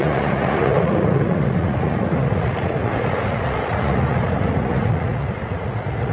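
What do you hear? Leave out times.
Boeing 747-400 jet engines at takeoff thrust during the takeoff roll and rotation: a loud, steady deep rumble with a faint high whine over it.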